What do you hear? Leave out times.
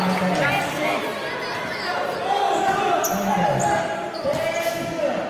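A basketball bouncing and being dribbled on a hard outdoor court during live play, with sharp impacts scattered through. Continuous talking and calling from players and onlookers runs under it.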